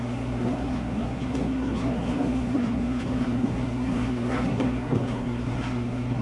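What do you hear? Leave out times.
A dog batting a golf ball about with its paws on a carpeted floor.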